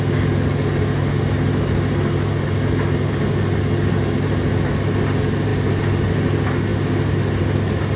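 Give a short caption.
Indesit IDC8T3 condenser tumble dryer running: a steady motor hum from the turning drum and fans, with now and then a faint tick.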